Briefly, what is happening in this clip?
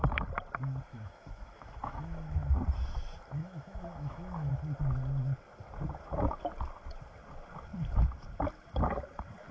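Underwater action-camera sound of a scuba diver breathing through a regulator: several loud bursts of exhaled bubbles rushing past the camera, muffled by the water, with low wavering tones in between.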